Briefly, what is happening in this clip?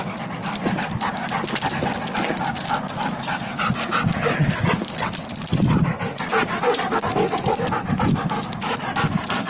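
A large dog panting rapidly.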